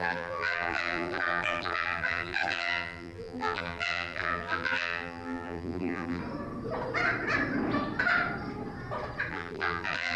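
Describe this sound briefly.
Thick-billed parrot calling: short, loud calls repeated in bouts of several.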